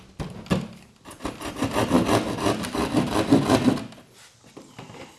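Hand sheetrock saw cutting through drywall in quick rasping back-and-forth strokes. The strokes grow louder about one and a half seconds in and stop about four seconds in.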